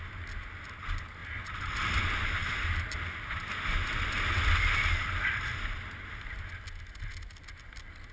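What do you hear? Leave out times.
Wind buffeting a helmet-mounted camera over the hiss of mountain bike tyres on a packed-dirt trail during a downhill run.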